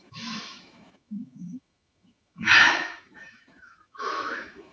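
A person breathing hard while exercising with dumbbells: three forceful, breathy exhalations about one and a half to two seconds apart. Two short, lower puffs come between the first two.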